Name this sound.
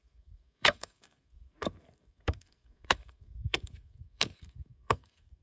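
wood chopping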